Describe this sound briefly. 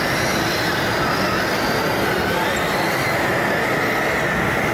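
Radio-controlled scale heavy-haulage trucks driving slowly: a steady dense machine rumble with a thin high whine that wavers up and down in pitch.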